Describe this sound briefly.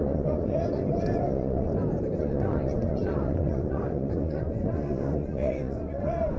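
Muffled voices and calls from players and spectators over a steady low rumble.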